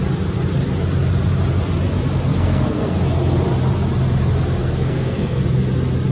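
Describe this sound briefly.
Steady low hum of a running motor engine, shifting a little in pitch now and then.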